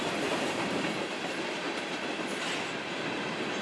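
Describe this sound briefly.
Freight train of covered hopper cars rolling past at speed, steel wheels clacking over the rail joints.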